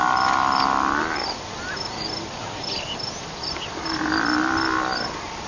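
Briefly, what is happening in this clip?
An African buffalo under attack by lions bellows in distress.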